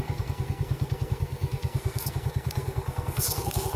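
Honda 125 motorcycle's single-cylinder engine idling, a steady, rapid even putter.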